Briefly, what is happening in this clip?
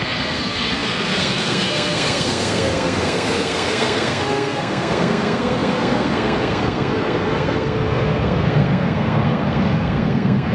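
Jet airliner engines on final approach as a Boeing 777-300ER's two GE90 turbofans pass low overhead.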